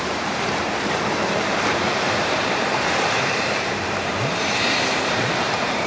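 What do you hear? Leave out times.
Powerboats running at speed through choppy inlet water, one after another.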